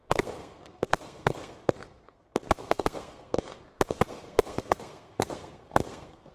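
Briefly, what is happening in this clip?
Standard Fireworks Oblivion 120-shot single-ignition firework cake firing: a rapid string of shots, one tube after another.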